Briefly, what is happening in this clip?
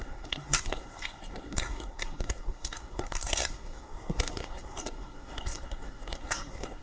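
Close-miked biting and chewing of black-coated ice cream.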